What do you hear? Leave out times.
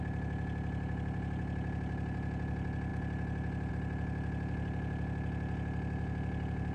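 Vehicle engine and road noise heard from inside the cabin while driving at a steady speed.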